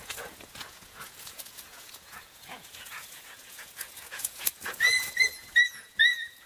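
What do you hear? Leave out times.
Samoyed puppies and adult dogs playing, with paws scuffling through dry twigs and needles.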